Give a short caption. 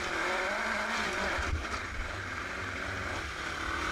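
Dune buggy engine running while driving over rough ground, its revs wavering up and down, over a steady low rumble.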